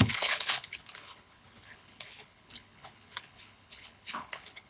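Foil wrapper of a Pokémon booster pack crinkling as it is handled and opened, most of it in the first second, then only a few faint rustles and ticks.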